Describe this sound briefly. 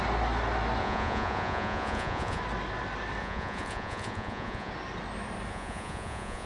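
Tka7 rail truck's diesel engine running as the track vehicle drives off along the rails, its sound fading steadily as it moves away.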